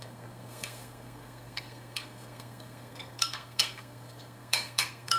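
Metal spoon clinking and scraping against a small glass bowl while stirring a sauce to dissolve the sugar granules. About nine irregular light clicks, some with a short glassy ring, coming more often in the second half.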